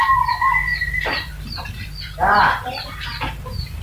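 Chickens clucking, with one loud call about two and a half seconds in, over many short high chirps. A steady whistle-like tone holds for the first second and a half, then stops.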